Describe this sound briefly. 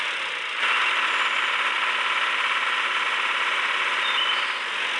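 Small electric hobby motor running steadily with a buzzing whir, driving a toy juicer through a rubber-band belt.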